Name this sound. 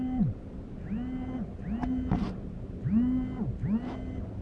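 phone vibration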